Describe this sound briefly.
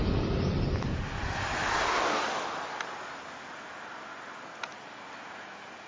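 Bus engine and tyre noise swelling as it passes.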